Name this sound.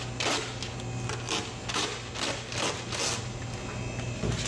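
parchment paper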